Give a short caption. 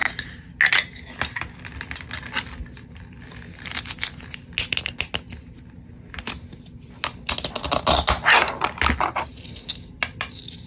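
Plastic toy food pieces being handled and fitted together: scattered light clicks and taps of hard plastic.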